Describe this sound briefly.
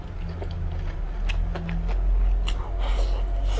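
Close-miked eating of braised fatty pork.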